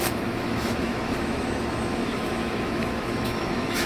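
Steady background hum and noise with a few faint clicks in the first second.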